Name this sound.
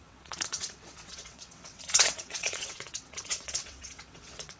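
plastic bag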